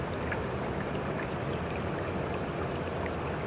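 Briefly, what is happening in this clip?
Running water of a stream, a steady flowing sound with faint small splashes scattered through it.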